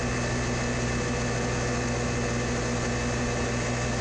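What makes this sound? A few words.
UTV engine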